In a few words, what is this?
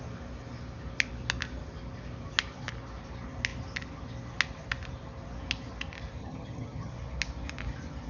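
clicks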